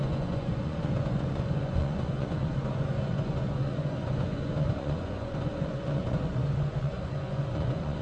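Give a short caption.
Cummins X15 diesel engine of a semi truck pulling steadily up a long mountain grade under load, a continuous low drone.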